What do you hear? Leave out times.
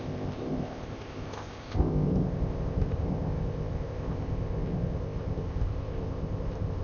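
Rain falling steadily.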